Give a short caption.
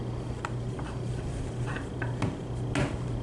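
Small hard clicks and taps, about seven in all, from makeup items being handled.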